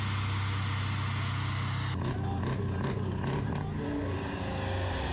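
Heavy truck diesel engine revved hard while blowing black smoke: a loud, steady drone. About two seconds in, the sound cuts to a man yelling, with an engine still running beneath him.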